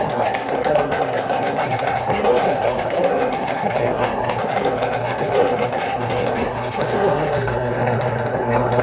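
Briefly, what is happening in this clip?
Rhodes metal shaper running, its ram stroking back and forth over a steady motor hum, while cutting an internal keyway in an adapter ring.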